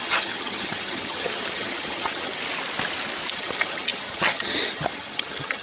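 Shallow creek trickling over rocks, with a hiker's footsteps crunching on gravel and dirt as he crosses and walks up the trail; the loudest step falls about four seconds in.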